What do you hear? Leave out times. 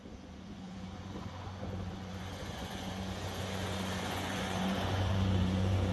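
A diesel multiple-unit passenger train approaching and passing beneath.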